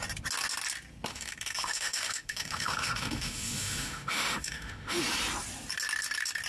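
Aerosol spray-paint can being shaken, its mixing ball rattling inside in several bouts of quick metallic clicks.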